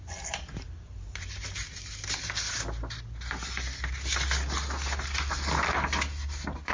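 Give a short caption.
Paper being fed into an Olympia SM2 portable typewriter: the sheet rustles and scrapes as it slides around the platen, with scattered clicks and snaps as the paper bail and carriage are handled.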